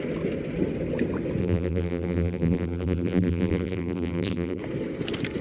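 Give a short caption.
Steady low wind rumble on the microphone, with scattered light splashes and clicks of hands working in shallow water.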